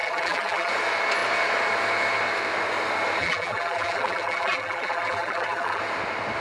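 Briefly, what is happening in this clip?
Ford 8830 tractor's 6.6-litre diesel engine running steadily under load while pulling a disk through sod.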